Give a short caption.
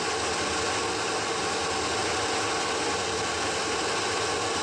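Hand-held gas torch burning steadily, its flame heating a fluxed steel part to tin it with solder.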